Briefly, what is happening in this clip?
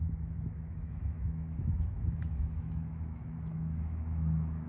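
Low, steady mechanical rumble with a hum that shifts in pitch a few times.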